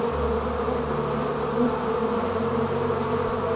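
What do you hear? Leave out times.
Steady, dense buzzing of a large mass of honeybees at the hive entrance, many taking wing at once as the colony swarms out of the hive.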